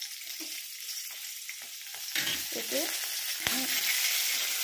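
Green chillies sizzling in hot oil in a wok; the sizzle grows louder a little past two seconds in, with a single sharp click shortly after.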